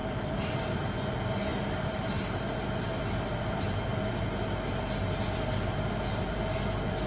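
Cremator running during a cremation: a steady roar of forced air blown into the chamber, with a constant hum from the plant.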